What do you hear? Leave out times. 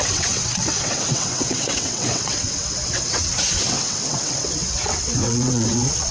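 Steady high-pitched drone of insects.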